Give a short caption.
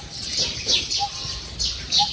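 Birds chirping and calling faintly, many short high chirps overlapping.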